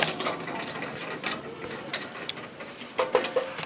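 Scattered metal clicks, rattles and small clanks from a 5 HP spice grinder's stainless-steel grinding chamber as it is handled and opened by hand; the grinder is not running.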